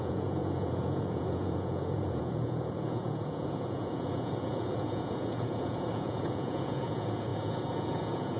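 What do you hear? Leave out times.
Cabin noise of a light single-engine propeller plane on final approach and landing: a steady engine and propeller drone under a rush of air noise.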